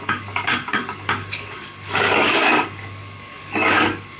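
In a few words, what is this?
toy tractor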